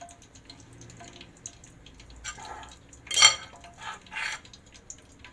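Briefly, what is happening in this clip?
Scattered light clicks and knocks of kitchenware (plastic plate, pastry brush in its cup, forks) while thin brik pastry sheets are folded and rolled by hand, with a few brief rustles of the pastry.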